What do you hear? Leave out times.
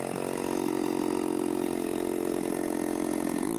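Stihl 084 two-stroke chainsaw with a 52-inch bar cutting through a large log at full throttle, its engine pitch wavering and dipping under load.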